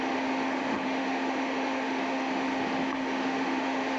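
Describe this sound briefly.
Room tone from the recording setup: a steady faint hiss with a low mains-type hum.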